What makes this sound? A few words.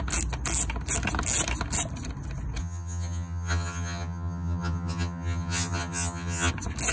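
ratchet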